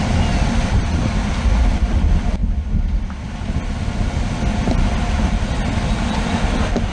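Wind buffeting the microphone of a camera moving at cycling speed: a loud, steady rumble with hiss above it. The hiss thins for a moment about two and a half seconds in.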